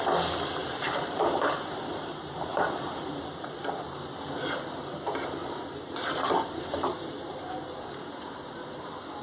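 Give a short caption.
Tomato-and-coconut gravy sizzling in a nonstick pot as it is stirred with a plastic slotted spatula, with scattered taps and scrapes of the spatula against the pot.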